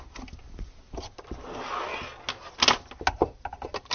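Boxes and packaging being handled and cleared off a desk: a series of knocks and clicks, with a brief rustling slide about two seconds in.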